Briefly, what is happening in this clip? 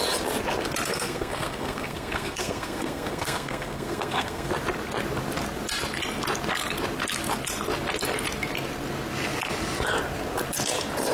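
Close-miked eating sounds as seafood is bitten off skewers and chewed: wet smacking and a steady scatter of mouth clicks.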